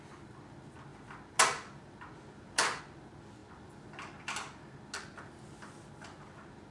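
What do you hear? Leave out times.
A plastic baby walker's activity panel clicking and rattling as a baby handles its buttons and spinners.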